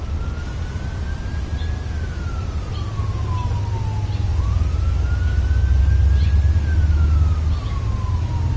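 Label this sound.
siren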